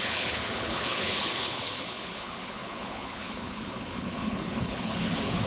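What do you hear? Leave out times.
Jet engines of a Boeing 757-200 on final approach with its landing gear down, growing louder as it comes in low, with a high whine over the rushing noise.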